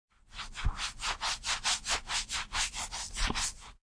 Sound effects > Human sounds and actions
scratching a surface
itch, scrape